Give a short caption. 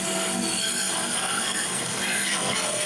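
Bench grinder running with its polishing wheel rubbing steadily against a Honda engine side cover, buffing the metal to take out scratches.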